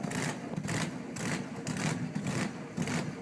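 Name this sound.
hot rod engine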